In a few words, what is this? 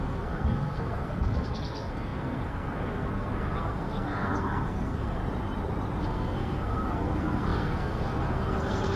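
birds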